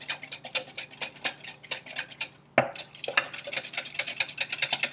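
Wire whisk stirring cold-process soap batter in a glass mixing bowl, its wires clicking rapidly against the glass, about seven clicks a second with a short break about halfway through.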